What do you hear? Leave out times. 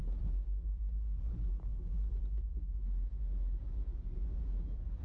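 Low rumble of a Subaru Forester driving on a snow-covered dirt road, picked up from outside the car.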